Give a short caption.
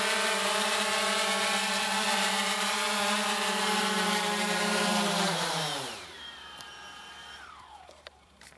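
DJI Phantom 3 Professional quadcopter's four motors and propellers buzzing steadily in a close hover.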